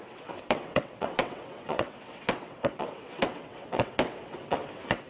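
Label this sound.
firework barrage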